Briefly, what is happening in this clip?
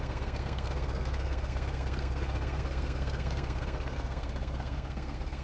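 Tractor engine running steadily, driving a PTO-mounted self-priming roller water pump as it pumps water.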